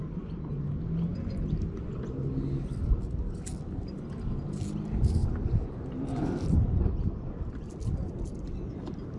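Low outdoor rumble with scattered faint light clicks as fingers handle a lure and fishing line to rig it.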